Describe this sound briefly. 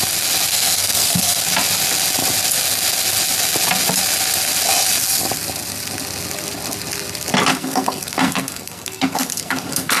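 Meat and other food sizzling and crackling in a hot tabletop grill pan.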